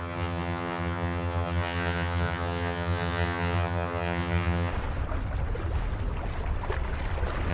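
Wind buffeting the microphone: a steady low rumble with hiss over it, with the sea washing on the breakwater rocks underneath.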